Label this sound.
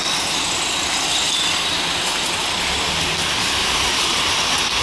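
vehicle engine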